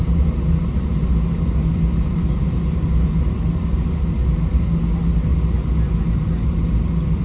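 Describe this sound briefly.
Airbus A320 cabin noise while taxiing.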